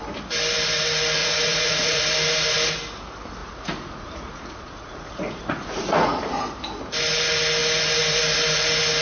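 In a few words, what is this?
engine starter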